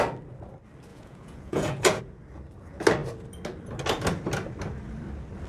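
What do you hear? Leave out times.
DeWalt 14-inch abrasive chop saw cutting metal tubing: the motor whines and the wheel grinds through the metal.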